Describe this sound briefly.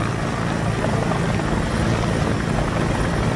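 Helicopter rotor and turbine engines running steadily at a hover. The sound is loud and close, heard from a camera at the open cabin door.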